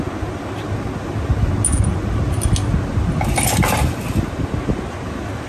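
Light metallic clinks and clicks from steel gears and shafts being handled and moved in an opened motorcycle engine crankcase, with a quick cluster of clinks about three and a half seconds in.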